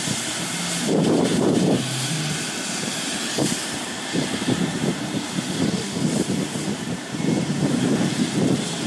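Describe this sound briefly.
Helicopter running on the ground before take-off: a steady turbine whine and rotor noise, with irregular louder surges.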